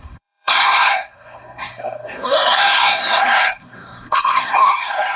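A pug giving three high, wavering vocal cries, the first short and the next two longer, each bending up and down in pitch.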